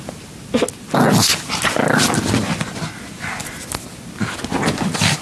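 Black pug puppy growling and grunting in a string of short bursts, the loudest about a second in.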